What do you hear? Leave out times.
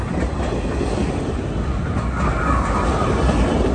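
R68 subway train running past with wheels clacking on the rails, loudest as the last cars go by.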